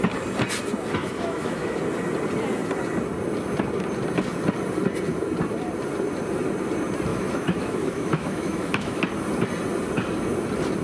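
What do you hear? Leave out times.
The 1979 replica of Stephenson's Rocket steam locomotive on the move, heard from its footplate: a steady rumble with the wheels clicking over the rail joints.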